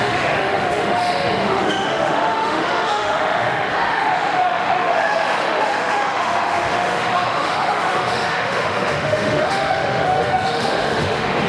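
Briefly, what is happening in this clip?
Basketball being dribbled on a hardwood gym floor, with short high-pitched sneaker squeaks, over steady crowd chatter echoing in the gymnasium.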